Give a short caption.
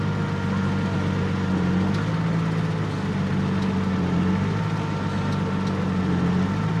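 MAN 6x6 trial truck's engine running at low, fairly steady revs as the truck crawls over a mound, with the pitch easing up and down a little. A few light clicks sound over it.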